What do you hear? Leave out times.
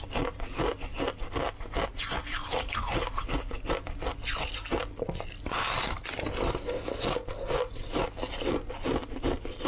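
Close-miked crunching and crackling of a thin sheet of ice being bitten and chewed, a dense run of small cracks with a few sharper snaps along the way.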